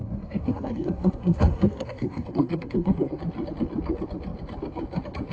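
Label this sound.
cast net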